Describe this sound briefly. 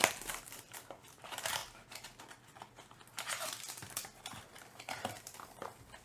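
Plastic wrap being torn and crinkled off a Topps Museum Collection trading card box.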